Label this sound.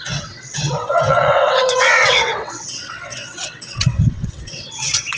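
rooster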